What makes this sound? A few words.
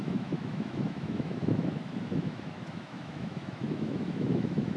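wind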